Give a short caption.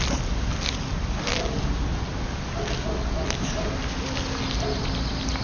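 Dogs grazing on a lawn: irregular small sharp snaps of grass being torn off, mixed with soft chewing.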